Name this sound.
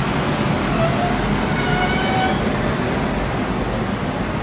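train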